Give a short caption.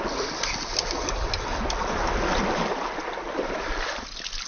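Shallow creek water sloshing and splashing as someone wades through it, in uneven surges with frequent short louder splashes.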